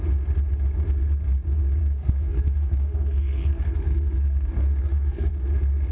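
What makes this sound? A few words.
wind noise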